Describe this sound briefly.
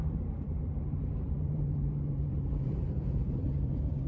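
Car engine and road noise while driving on a mountain highway: a steady low rumble with a constant engine hum.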